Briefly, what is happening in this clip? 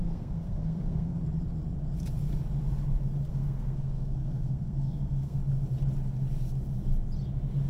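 A car's engine and road noise heard from inside the cabin through a dashcam, a steady low drone that shifts slightly in pitch as the car moves along, with a few faint ticks.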